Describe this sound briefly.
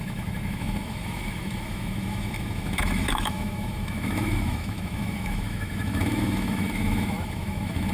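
Can-Am ATV's V-twin engine running at low trail speed, a steady low rumble.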